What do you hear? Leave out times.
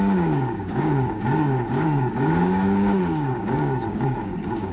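Small electric mixer grinder blending mayonnaise in its steel jar, the motor speeding up and slowing down over and over so its hum keeps rising and falling in pitch.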